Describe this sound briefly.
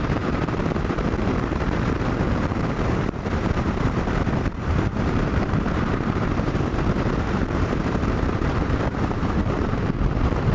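Wind rushing over the camera microphone on a moving motorcycle, with the Triumph Tiger 1050's three-cylinder engine running at road speed underneath. The noise dips briefly a few times.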